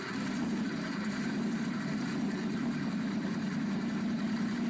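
An engine idling steadily, with an even low hum.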